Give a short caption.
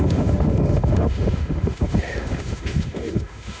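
Dogs at play barking and yipping.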